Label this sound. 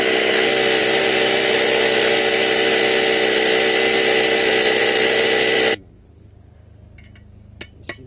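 drill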